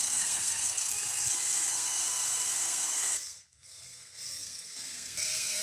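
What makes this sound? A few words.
power drill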